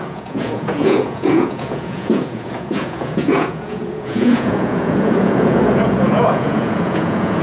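Indistinct voices over steady background noise, starting right after an abrupt cut; the voices fade out in the second half and leave only the noise.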